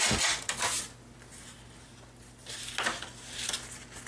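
Paper scraping and rustling on a Tim Holtz Tonic paper trimmer as a sheet is trimmed and slid away. The loudest scrape is in the first second, and a softer rustle follows about three seconds in.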